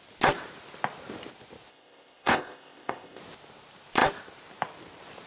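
Three bow shots, each a sharp snap of the bowstring on release, followed about half a second later by a fainter smack as the arrow strikes a 3D foam archery target. The shots come about two seconds apart.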